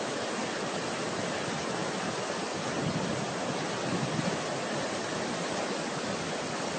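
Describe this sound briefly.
Steady rushing of a flooded, muddy river running fast.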